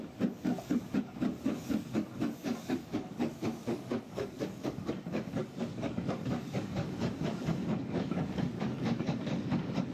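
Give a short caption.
Steam locomotive working a train.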